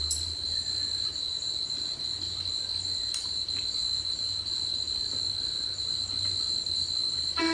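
Crickets trilling in a steady, unbroken chorus over a low rumble, with one sharp click about three and a half seconds in. Near the end a steady pitched tone with overtones sets in.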